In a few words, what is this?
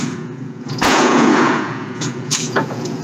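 gunshot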